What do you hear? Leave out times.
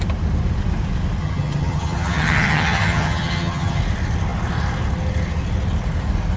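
Steady low rumble of diesel excavators and dump trucks working in a dirt pit.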